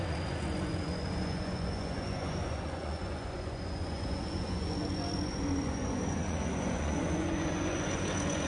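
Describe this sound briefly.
Rice combine harvester running steadily, a high whine drifting slightly in pitch over its engine noise, as its unloading auger pipes threshed rice into a grain truck.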